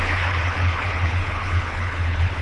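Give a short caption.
City street traffic: cars and a bus running past on the road, an even wash of engine and tyre noise over a steady low rumble.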